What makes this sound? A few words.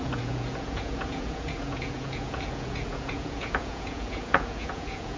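cotton swab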